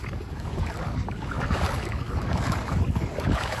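Water splashing from footsteps wading through shallow water as an inflatable kayak is pulled across a reef flat, with wind rumbling on the microphone.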